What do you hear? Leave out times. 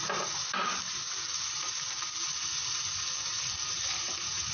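Chopped onions and cloves frying in refined oil in a steel kadhai, a steady sizzling hiss as the onions are being browned.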